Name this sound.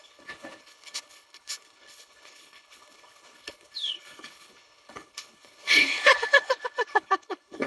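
chicken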